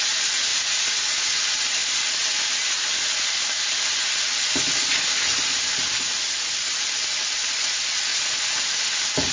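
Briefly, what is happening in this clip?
Thin slices of New York strip loin steak sizzling steadily in oil in a nonstick frying pan.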